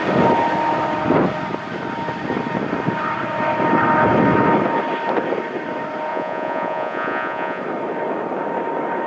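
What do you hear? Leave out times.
Loaded coal hopper cars rolling past on the rails.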